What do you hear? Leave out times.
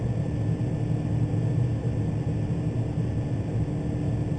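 Case IH Magnum 305 tractor's diesel engine running steadily under load, heard from inside its cab as a loud, even drone with a steady hum and a faint high whine.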